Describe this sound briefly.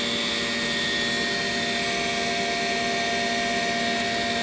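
Steady whirring hum with several high, unchanging whine tones from a spinning Seagate 5.25-inch full-height SCSI hard drive, mixed with computer cooling fans.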